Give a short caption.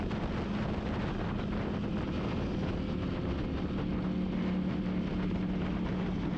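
Motorcycle engine running under way.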